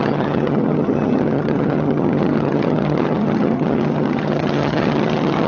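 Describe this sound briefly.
A motorboat running steadily under way, with wind buffeting the microphone over the engine and water noise.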